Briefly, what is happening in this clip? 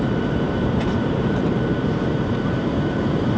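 Cabin noise inside a Boeing 737-700 on approach to land: the steady roar of its CFM56-7B turbofan engines and the airflow over the fuselage, with a steady whine from the engines on top.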